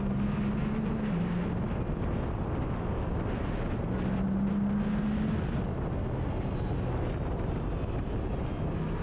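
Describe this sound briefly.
Yamaha YXZ1000R side-by-side's three-cylinder engine under way, its pitch climbing and dropping back again and again as it accelerates and shifts, over a steady rush of wind noise.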